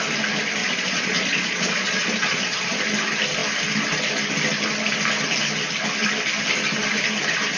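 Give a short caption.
Water running steadily into a bathtub, an even rushing hiss with no breaks.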